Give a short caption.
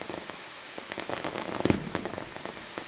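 Aerial fireworks display. Shells burst with many sharp bangs over a dense, continuous crackling of glittering stars.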